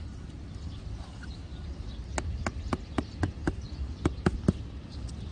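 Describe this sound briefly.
Boundary-wire pegs being handled and fixed into a lawn.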